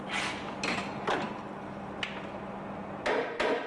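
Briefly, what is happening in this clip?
Sharp tapping knocks at the metal attachment fitting of an aircraft strut on a composite fuselage.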